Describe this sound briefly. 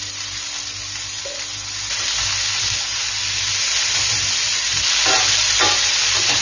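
Diced potatoes and sausage frying in a pan, sizzling steadily.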